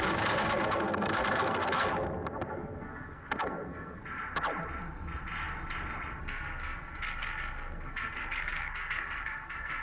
Golden Gate Bridge, San Francisco, Cable Tension
CA, USA